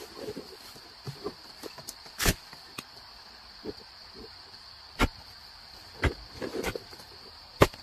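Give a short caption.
Steady high insect drone, typical of crickets or cicadas, with irregular sharp knocks and clicks over it.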